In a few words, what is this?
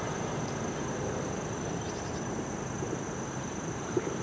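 ambience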